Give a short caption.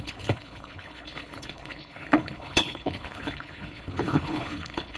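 Pigeon curry simmering in a frying pan.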